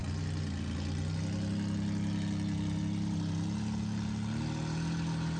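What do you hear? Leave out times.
Drag-racing cars' engines accelerating hard down the strip.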